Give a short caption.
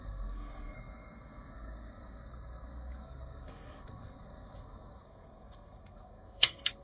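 Small gas burner being lit under a stainless steel pot of potash and sulfur.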